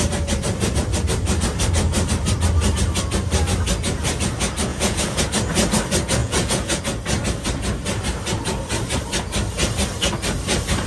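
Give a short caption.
Small steam tank locomotive under way, heard close from the coach coupled behind it: a fast, even beat over the rumble of wheels running on the rails.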